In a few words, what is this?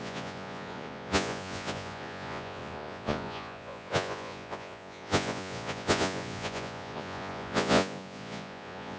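fireworks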